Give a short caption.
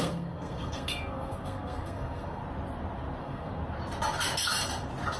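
Kitchen clatter while coffee is made: a cupboard door knocking and dishes and utensils clinking in a few sharp knocks, over a steady low hum.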